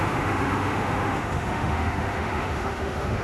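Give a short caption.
Heavy diesel trucks passing at close range: a white Kenworth truck.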